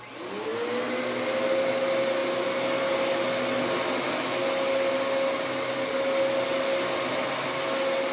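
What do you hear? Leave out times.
Dyson upright vacuum cleaner switched on with a click.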